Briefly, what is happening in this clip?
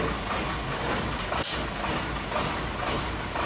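Scattered knocks and scraping thuds as a large trembesi log is shoved and levered across a steel truck bed, over a steady low engine hum.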